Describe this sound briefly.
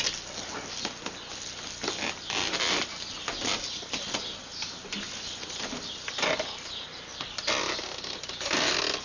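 Irregular splashing, rustling and clicks of a dog playing in the spray of a garden hose.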